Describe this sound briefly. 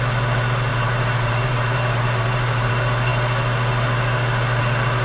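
Metal lathe running steadily with a strong low hum from its motor and drive, taking a light turning cut on a small steel pin.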